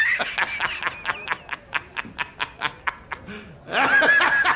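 A man laughing hard in a loud, high, wheezing squeal that breaks into a rapid, even 'ha-ha-ha' of about six pulses a second, then rises into another squeal about four seconds in.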